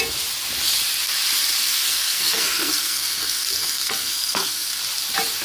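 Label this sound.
frying food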